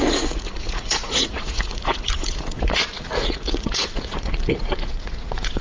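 Close-miked eating sounds: biting into and chewing pieces of braised fish, with irregular sharp clicks and wet mouth noises.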